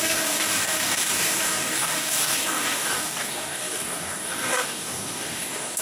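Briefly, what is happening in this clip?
Insects buzzing.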